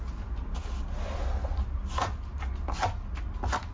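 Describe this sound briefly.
Slime being stretched and squished by hand, giving dense wet crackles and pops as the air pockets in the fluffy slime burst.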